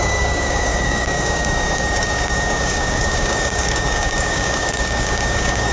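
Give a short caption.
Cessna 172M's four-cylinder Lycoming engine running at low power with the propeller turning, heard from inside the cockpit while taxiing.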